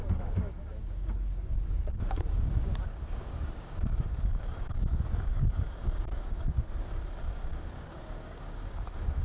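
Land Rover 4x4 engine running as it works slowly over rough, grassy ground, heard under heavy wind buffeting on the microphone.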